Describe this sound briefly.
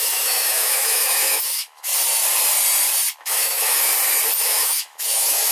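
Cordless drill boring dowel holes into hornbeam boards through a metal doweling jig.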